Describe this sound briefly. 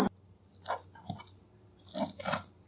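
Rough, rapid rubbing and cutting on wood in several stretches, ending with a drill press bit cutting into a wooden hacksaw handle.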